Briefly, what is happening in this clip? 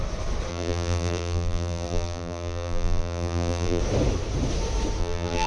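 Express train running at speed, heard from the coach doorway behind the WAP-7 electric locomotive: a steady rumble and wheel clatter over the rails with wind.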